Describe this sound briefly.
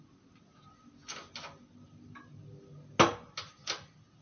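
Hand-pumped hydraulic bottle-jack shop press pressing a Honda Beat crankshaft and connecting rod together.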